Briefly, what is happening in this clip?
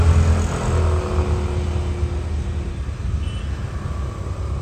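A motor vehicle passing by.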